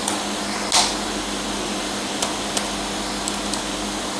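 A few isolated computer keyboard key presses, the sharpest about a second in and another near the end, over a steady faint hum.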